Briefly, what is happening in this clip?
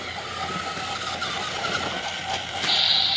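A small motor running with a steady whine.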